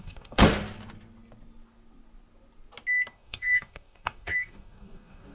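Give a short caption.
Toshiba microwave oven.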